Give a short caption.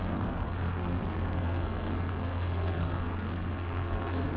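Loud, steady engine and road noise inside a moving car's cabin, picked up by a dashcam microphone as a drone with a strong low hum.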